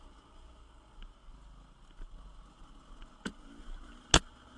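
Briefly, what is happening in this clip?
Dirt-bike ride on a rough trail heard through an onboard camera: a steady low rumble and wind on the microphone, the engine only faint beneath.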